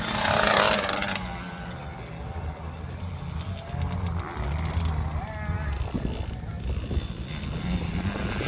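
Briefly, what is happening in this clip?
Small two-stroke youth motocross bike (KTM 65) riding around a wet track, its engine note rising and falling as it revs and changes gear, with a few louder swells as it comes near the camera. Another small motocross bike can be heard running further off.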